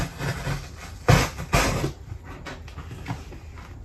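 Cardboard shipping box being handled and picked at along an edge: rustling and scraping, with two louder short scuffs a little over a second in, then quieter small clicks.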